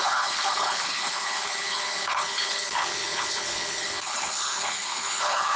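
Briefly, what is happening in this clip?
Hollow-chisel mortiser running and plunging its chisel into wood in repeated strokes.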